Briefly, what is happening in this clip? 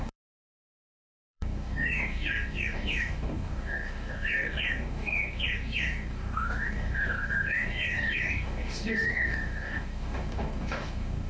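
A caged songbird chirping: repeated runs of three to five quick bright chirps alternating with short warbling slides, over a steady low hum.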